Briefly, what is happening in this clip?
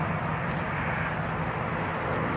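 A steady low engine-like hum over outdoor background noise.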